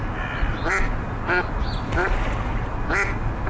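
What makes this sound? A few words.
duck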